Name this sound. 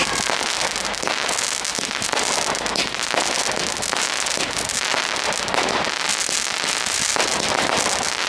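fireworks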